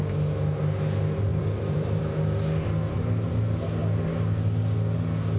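Motorboat engine running steadily under way, heard from inside the boat's cabin over the rush of water and wind against the hull.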